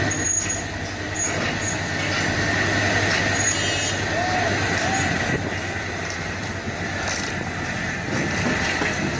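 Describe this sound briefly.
Diesel material-handling excavators running steadily, with an engine hum and a hydraulic whine, while their grapples crush and tear boat wreckage.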